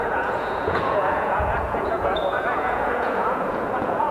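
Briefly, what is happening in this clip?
Badminton play in a large hall: a steady background of many people talking, broken by a few sharp hits of rackets on shuttlecocks and short squeaks of shoes on the wooden court floor.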